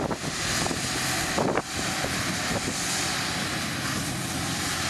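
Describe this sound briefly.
Fendt 942 tractor running under load while it pulls a working Massey Ferguson 2290 large square baler through straw, the tractor's engine mixed with the clatter of the baler.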